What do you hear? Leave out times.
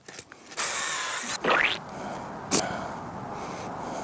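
Pine pieces being handled and fitted together on a workbench.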